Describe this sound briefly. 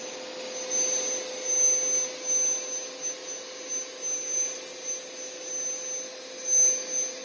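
Hoover PowerScrub Deluxe carpet cleaner running on carpet: a steady motor whine with one constant middle tone and a thin high tone over a soft rush of suction.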